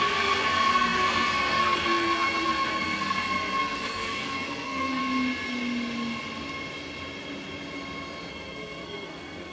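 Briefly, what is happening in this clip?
Passenger trains rolling through a station one after another, with wheel-on-rail rumble and clatter; the sound changes abruptly at each cut between trains. The first is a locomotive-hauled rake of coaches.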